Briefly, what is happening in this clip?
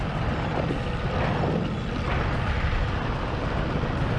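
Paramotor engine and propeller running steadily.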